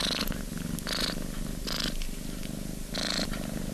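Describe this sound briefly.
Cheetah purring.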